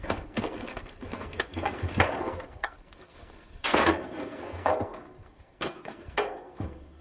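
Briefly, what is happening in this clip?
Rubbish being rummaged through in a rusty steel drum bin with a gloved hand and a reach grabber: irregular knocks, rattles and rustles, with clinks of cans and bottles striking each other and the drum. A few clinks ring on briefly.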